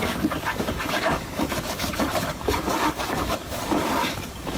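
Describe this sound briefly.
Cloth wiping out the inside of an Electrolux The Boss vacuum cleaner's plastic housing: faint, irregular rubbing and scraping strokes with a few light knocks.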